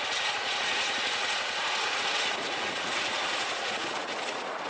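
Boeing CH-47 Chinook tandem-rotor helicopter flying low past: loud, steady rotor beat and engine noise, easing a little near the end as it moves away.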